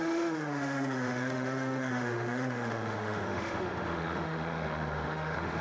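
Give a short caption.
Small four-stroke single-cylinder dirt bike engine under way on a trail ride, its revs rising and falling with the throttle.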